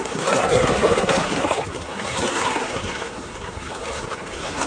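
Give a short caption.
Small sea waves lapping and washing at the shore.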